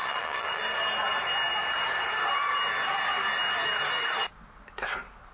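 Street ambience at a burning building: a continuous rushing noise with a steady high-pitched tone over it, cutting off suddenly about four seconds in.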